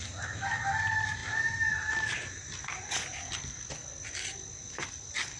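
A rooster crowing once, faint: a single held call of under two seconds about half a second in. It sounds over a steady high insect drone, and a few sharp clicks follow.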